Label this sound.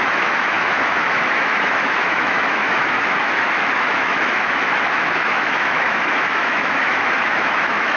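audience applause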